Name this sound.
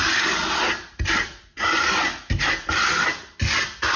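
trowel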